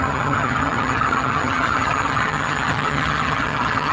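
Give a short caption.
Sound-fitted OO gauge model of a pair of British Rail Class 20 diesels, the decoder playing their English Electric engines under power through its small speaker, over the model's wheels running on the track.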